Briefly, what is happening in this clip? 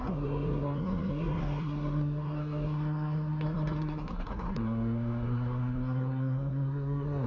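Straight-piped BMW M4 F82's twin-turbo inline-six exhaust running loud under way. Its drone climbs slowly in pitch and changes abruptly several times.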